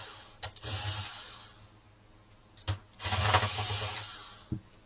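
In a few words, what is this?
cordless drill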